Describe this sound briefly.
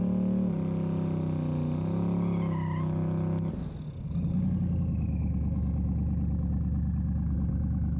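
Drag car's engine idling.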